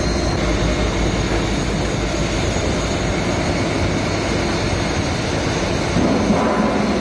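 Loud, steady engine drone. It swells briefly about six seconds in.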